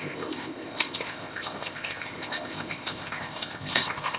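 Pot of biryani rice and chicken gravy simmering on low heat, faint bubbling with many small pops, and one sharp metal clink of the ladle against the aluminium pot about four seconds in.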